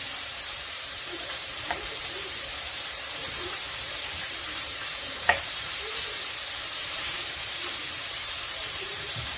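Mushrooms sizzling steadily as they fry in a pan. Two sharp knocks come through it, a faint one about one and a half seconds in and a louder one a little past halfway.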